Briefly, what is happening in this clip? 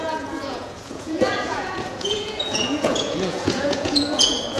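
Indoor court sounds of a korfball game in an echoing sports hall: players' shoes squeaking and thudding on the floor, the ball being passed and caught, and players' shouted calls.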